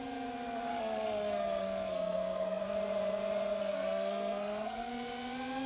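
Electric motors and propellers of a small radio-controlled aircraft whining steadily in flight. The pitch sags a little, climbs again, and dips sharply for a moment near the end.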